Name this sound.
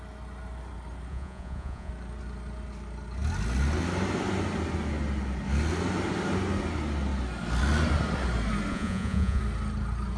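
forklift engine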